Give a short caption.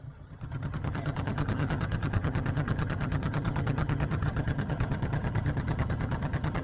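A boat motor running steadily at close range, very loud, with a fast even throb.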